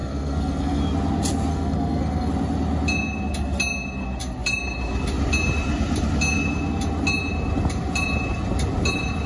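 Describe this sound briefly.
EMD diesel locomotive running loud as it pulls a freight train past.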